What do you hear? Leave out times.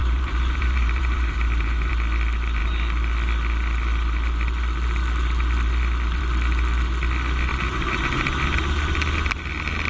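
Cessna 172M's four-cylinder Lycoming engine and propeller heard from inside the cockpit. The engine runs steadily at raised power while the aircraft stands still, as in a pre-takeoff run-up, with a deep drone.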